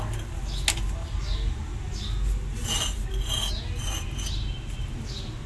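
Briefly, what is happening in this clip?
Close rasping and rubbing against stone and plaster.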